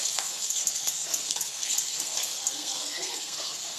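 Sliced onions frying in hot mustard oil in an iron kadai: a steady sizzling hiss with scattered crackles.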